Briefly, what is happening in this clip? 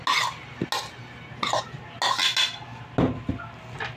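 Bowls knocking together as a tipped bowl is tapped against the rim of a mixing bowl to shake out its contents: about a dozen sharp, irregular knocks.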